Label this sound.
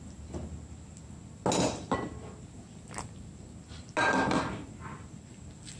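dishes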